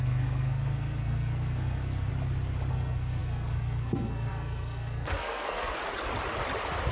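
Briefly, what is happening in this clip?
A motor engine idling steadily as a low, evenly pulsing hum.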